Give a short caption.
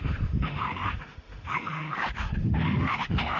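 Small dog growling almost without a break as it goes for a cat held in someone's arms.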